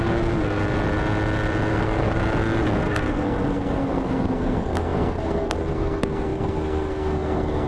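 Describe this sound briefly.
Ducati Streetfighter V4 motorcycle accelerating hard.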